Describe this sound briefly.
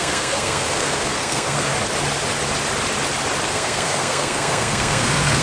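Rain pouring down steadily on pavement and shrubs, an even hiss.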